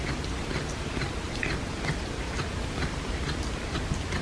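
A cat chewing and biting off blades of wheatgrass: faint, irregular little clicks over a low steady background hum.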